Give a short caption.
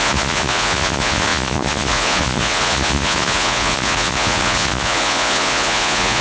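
Heavy rain falling on a tent roof as a steady, dense hiss.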